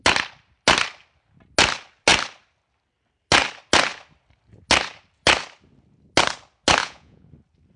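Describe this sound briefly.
Pistol shots fired in fast strings during a practical shooting stage: about thirty sharp cracks, mostly in quick pairs, broken by two short pauses.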